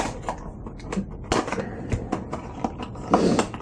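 Cardboard box and packaging being handled as a 1:64 diecast truck is taken out: irregular light clicks, taps and rustles, a little louder about three and a half seconds in.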